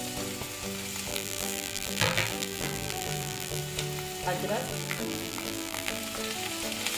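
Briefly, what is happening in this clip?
Chopped vegetables sizzling steadily in butter and oil in a non-stick wok while being stirred, with a few sharp clicks of the stirring utensil against the pan.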